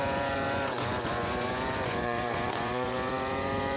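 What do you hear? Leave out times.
Two-stroke chainsaw ripping lengthwise along a log under steady load.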